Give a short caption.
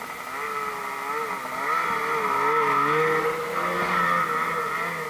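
Snowmobile engine running in deep powder, its pitch wavering up and down as the throttle is worked.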